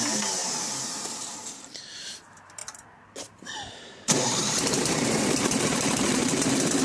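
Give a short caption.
Toro Power Shift 1028 snowblower engine starting.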